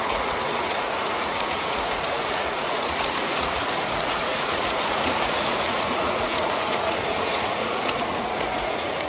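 O gauge model Amtrak passenger cars rolling past on the track: a steady rolling rumble and hiss, with faint clicks scattered through it.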